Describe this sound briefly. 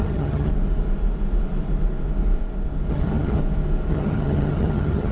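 Interior of a 2015 Gillig Advantage transit bus under way: the engine and drivetrain run with a steady low rumble and road noise, and whining tones hold for a while, drop in pitch.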